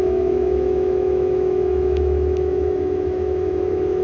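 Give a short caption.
Ship's deck crane machinery running as its grab bucket is hoisted out of the cargo hold.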